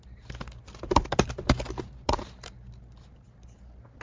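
Typing on a computer keyboard: a quick run of key clicks from about a second in to just under three seconds, with a few scattered clicks around them.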